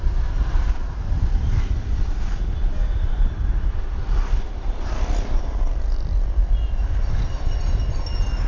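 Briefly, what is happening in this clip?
Busy city road traffic heard from a moving vehicle, with a city bus, auto-rickshaws and motorbikes passing close by. A heavy low wind rumble on the microphone runs throughout.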